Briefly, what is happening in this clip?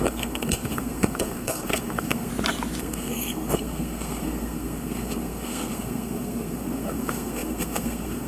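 Trading cards handled in the hands.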